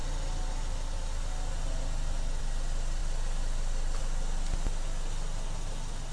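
Ford Escape engine idling steadily just after being started by a remote starter. There are a few short clicks near the end.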